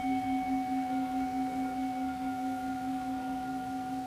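The long ring of a struck singing bowl: one steady low tone with fainter higher overtones, slowly fading with a slight waver.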